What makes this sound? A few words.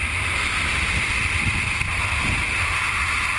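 wind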